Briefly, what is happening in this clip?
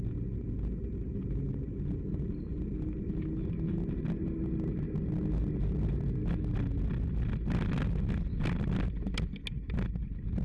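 Loud, steady low rumble of wind and road vibration picked up by a camera mounted directly on a mountain bike's handlebars as it rides along.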